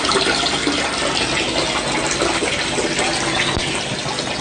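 Steady running water, an even splashing trickle, with one sharp click about four seconds in.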